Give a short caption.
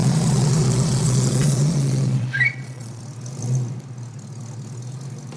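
1969 Mustang's 302 V8 running at low speed as the car is driven down the ramps off a car-carrier trailer, the revs stepping up and down a few times.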